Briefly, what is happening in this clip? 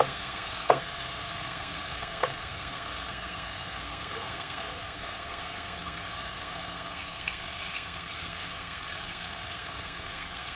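Tomato, onion and bell-pepper masala sizzling steadily as it fries in a pot, with a few sharp taps of a spatula against the pot.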